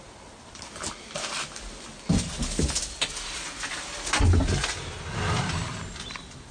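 Two dull knocks about two seconds apart, the second louder, followed by a low rustling shuffle.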